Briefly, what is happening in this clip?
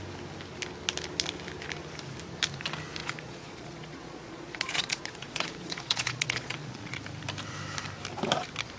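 Small chili powder sachets crinkling and crackling in the hands as they are snipped open with scissors and squeezed empty, in many short irregular crackles.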